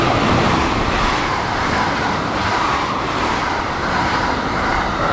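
A Rakuraku Harima limited-express electric train passing close at speed. A steady rush of wheels on rail and moving air builds as it arrives, then holds.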